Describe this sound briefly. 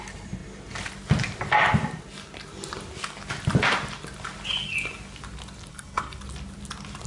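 Pet raccoon eating porridge from a bowl, lapping and chewing with soft wet clicks and smacks.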